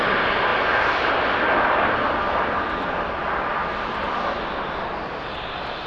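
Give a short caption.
Jet engines of a Boeing 787-10 Dreamliner (GE GEnx) at takeoff thrust.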